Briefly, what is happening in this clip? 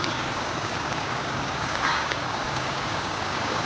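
Motorcycle engines and street traffic running steadily on rain-soaked roads, with tyres swishing through standing water.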